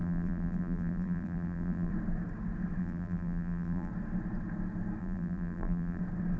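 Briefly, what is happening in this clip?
Steady, muffled rolling rumble of an e-bike in motion, heard from a camera on the bike: wind and tyre noise with a constant low hum under it.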